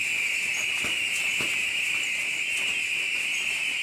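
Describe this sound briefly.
Massed bottle rockets (Yanshui beehive rockets) launched from a barrel-type rocket fortress: one continuous shrill screech of many rockets at once, sliding slightly lower.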